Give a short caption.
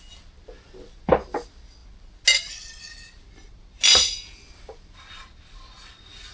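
Metal gib being handled and set on a granite surface plate, with scattered knocks and two sharp metallic clinks.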